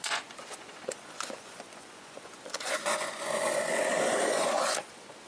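A few light clicks of handling, then a craft knife's blade drawn along the packing-tape seam of a cardboard box: about two seconds of steady scratchy cutting that stops abruptly.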